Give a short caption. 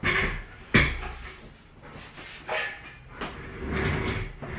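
A small table being pushed across a hardwood floor: its legs scrape and knock several times.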